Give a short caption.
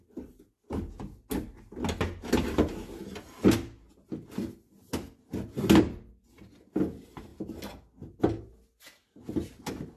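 Irregular knocks, clicks and rattles of a first-generation Toyota Sequoia rear hatch latch assembly being handled and worked back into its opening in the hatch door, metal parts bumping against the door panel.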